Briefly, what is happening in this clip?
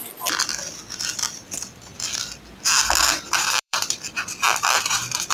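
Sheets of origami paper being handled: scattered soft taps and short rustles.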